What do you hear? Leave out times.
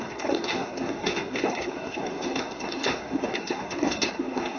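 Beko WMB81445L washing machine's drum tumbling a wet load of clothes during the main wash of a cotton 40°C cycle, a steady churning with frequent light clicks and knocks.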